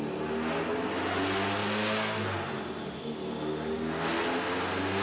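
Honda H22A four-cylinder DOHC VTEC engine with Crower stage 3 cams, a header and 3-inch exhaust, running hard on a chassis dyno with the drive wheel spinning on the rollers. The engine note holds fairly steady with small shifts and begins to climb near the end.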